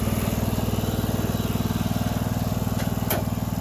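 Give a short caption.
Craftsman riding lawn tractor's engine running steadily, with a few sharp metallic clicks.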